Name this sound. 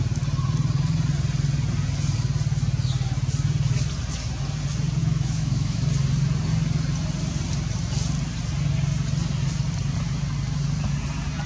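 engine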